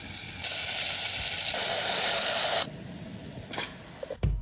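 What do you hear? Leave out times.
Food cooking in a hot pan.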